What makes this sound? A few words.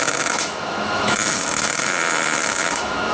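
welder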